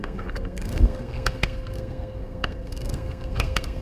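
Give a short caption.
Small ratcheting torque wrench clicking in short, irregular runs as the bolts on a robot arm's side cover are tightened, over a steady background hum.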